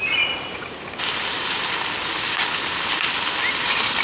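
Chopped steak searing in a hot steel stockpot over charcoal: a steady sizzle that comes in about half a second in, with a few sharp pops.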